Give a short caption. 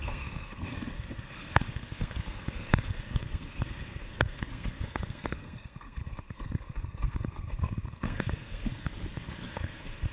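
Windsurf board planing over choppy water: a steady rush of water and wind buffeting the mic, with frequent sharp slaps and knocks as the board's hull hits the chop.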